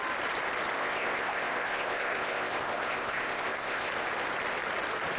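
A large audience applauding, steady dense clapping that cuts off abruptly near the end.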